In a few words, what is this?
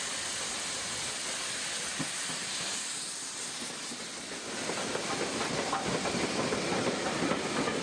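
steam train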